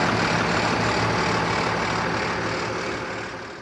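Diesel truck engine idling steadily, fading out near the end.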